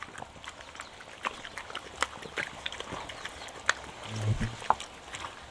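Puppies and a dog lapping and chewing wet cooked rice: a run of small, irregular wet clicks and smacks. A brief low rumble about four and a half seconds in.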